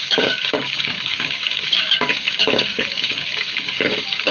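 Chopped onions, green-onion whites and green chillies sizzling in hot oil in a large metal pot, while a metal spoon stirs them and knocks and scrapes against the pot.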